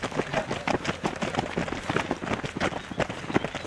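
Footsteps of a stream of runners passing close by on a path: a dense, irregular patter of many overlapping footfalls.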